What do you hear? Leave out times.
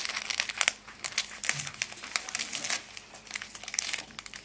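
Plastic courier mailer bag crinkling and rustling as it is slit open with a snap-off utility knife and handled, in irregular crackles.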